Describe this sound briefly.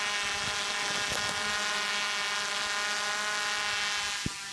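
DJI F450 quadcopter's motors and propellers whirring steadily as it hovers overhead.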